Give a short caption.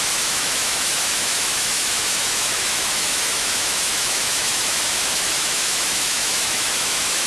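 Loud, steady static hiss, even throughout and strongest in the high pitches, with no street sounds standing out from it.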